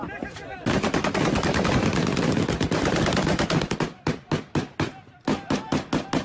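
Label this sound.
gunfire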